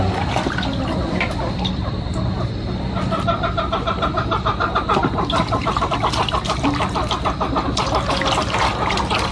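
Water splashing as hands wash a carrot, green onions and a cabbage in a large aluminium basin. From about three seconds in, a bird calls in quick repeated notes in the background.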